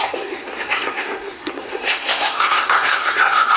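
Manual toothbrush scrubbing teeth: a quick, wet scratching, stroke after stroke, with a brief lull midway.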